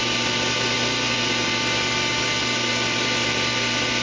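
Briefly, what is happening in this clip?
Belt grinder running with a steady electric-motor whine while the steel blade of a vintage chef's knife is ground against the abrasive belt. The grinding hiss swells and eases several times as the blade is pressed on and lifted off.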